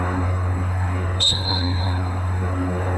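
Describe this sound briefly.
Referee's whistle.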